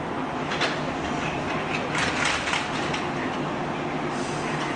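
JR East 115 series electric train standing at the platform with a steady electrical hum and a few clicks. Near the end comes a high hiss of air, then a whine as the train starts to pull away.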